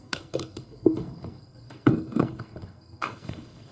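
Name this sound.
food processor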